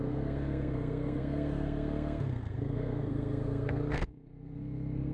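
Lifan KPM 200's single-cylinder engine, fitted with an aftermarket exhaust, pulling away at low speed. The engine note dips briefly nearly two and a half seconds in. A sharp click comes about four seconds in, after which the engine goes quiet for a moment and then builds up again.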